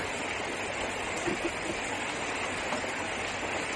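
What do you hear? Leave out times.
Heavy rain falling steadily on the car's roof, heard from inside the car.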